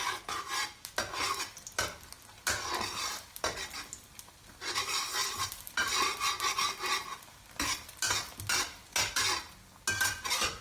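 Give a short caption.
Metal spatula scraping and knocking against a wok while beaten egg fries and sizzles in oil, the strokes coming quicker and louder in the last part.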